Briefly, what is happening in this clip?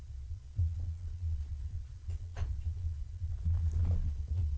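Soft, irregular low thuds of kittens running and pouncing on a carpeted floor, with a few faint clicks, over a steady low hum.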